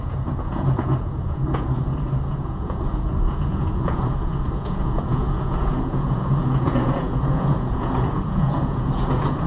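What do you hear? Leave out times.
Longboard wheels rolling over pavement: a steady rumble with irregular clicks as the wheels cross sidewalk joints and cracks.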